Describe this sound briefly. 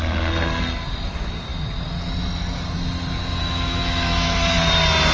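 Electric RC helicopter in flight, driven by a Scorpion 4025-890 brushless motor on a 6S battery: a steady rotor drone with a high motor whine above it. The pitch dips and rises again several times, and the loudness swells and fades as it flies.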